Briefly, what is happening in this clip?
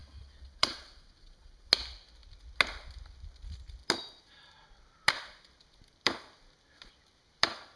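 Cold Steel Jungle Machete, a thick, head-heavy carbon-steel blade, chopping a four-to-five-inch fallen tree branch.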